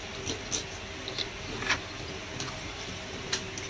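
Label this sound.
eating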